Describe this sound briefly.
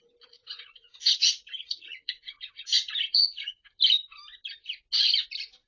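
Budgerigars warbling and chattering: a continuous stream of short, high chirps and squawks.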